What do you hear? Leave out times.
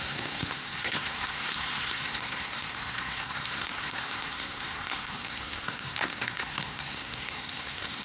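Eggs frying in hot oil in a black frying pan over a wood fire.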